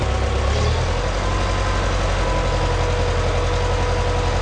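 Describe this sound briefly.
Farmall 504 tractor's engine running steadily near idle.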